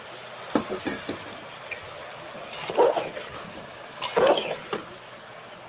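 Steel spoon stirring chunks of potato and pumpkin in a metal pressure cooker, scraping against the pot's side and bottom. There are a few light clinks about a second in, longer scraping strokes about three and four and a half seconds in, and a short clink near five seconds.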